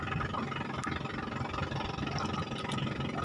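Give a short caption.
A small engine running steadily at idle, with a few sharp clicks and knocks over it.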